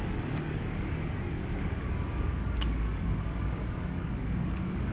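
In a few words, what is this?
rumble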